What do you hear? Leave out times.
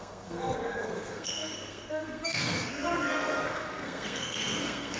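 Sounds of a futsal game in a sports hall: indistinct shouting voices, short high squeaks of shoes on the court and ball bounces.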